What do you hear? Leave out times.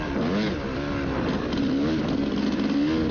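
Two-stroke engine of a modified 2022 Yamaha YZ250X dirt bike being ridden hard, its pitch rising and falling again and again as the throttle is opened and closed through the gears.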